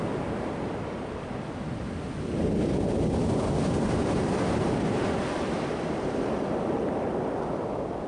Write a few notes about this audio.
At the beach, Sound of the waves, birds sound, Zoom H2n MS+XY